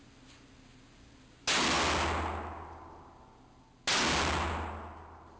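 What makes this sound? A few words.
shotgun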